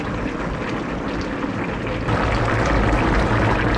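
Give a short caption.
Fish stew boiling in a disc plow pan over a wood fire: a steady bubbling hiss with small scattered pops.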